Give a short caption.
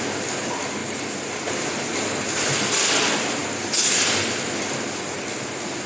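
An automatic cake packing line running: conveyor belts and packing machinery giving a dense, steady mechanical noise.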